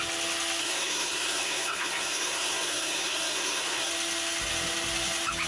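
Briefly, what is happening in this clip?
Steady motor hum at a small coke forge while a knife blade is heated, with a few faint light clicks of tongs against the coals and blade.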